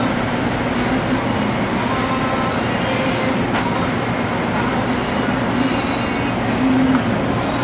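Loaded CSX coal train's hopper cars rolling past at a crossing, a steady rumble of steel wheels on rail. A thin, high-pitched wheel squeal comes in from about two to five seconds in.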